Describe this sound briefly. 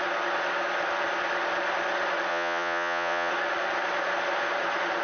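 Metal lathe turning a steel shaft: the spindle runs steadily while the tool cuts. The cutting noise is topped by a steady whine of several tones.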